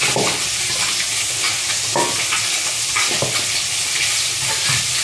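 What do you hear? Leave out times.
Hot oil sizzling steadily in a kadai on a gas flame as food fries and is stirred with a wooden spatula.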